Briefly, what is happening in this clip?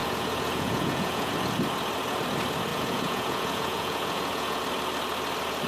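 Vehicle engine idling steadily.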